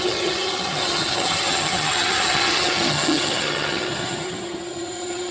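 Electric RC helicopter, a Mikado Logo 400, flying overhead: a steady whine of motor and rotor blades that grows a little louder about halfway through and fades slightly near the end.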